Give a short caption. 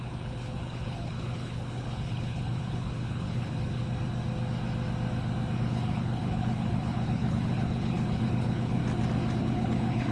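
Diesel locomotives of an approaching CSX freight train, a steady low engine drone that grows gradually louder as the train nears.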